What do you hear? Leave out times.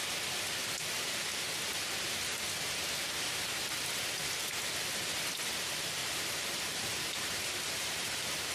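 Heavy rain falling steadily, a dense even hiss of rain on pavement and trees.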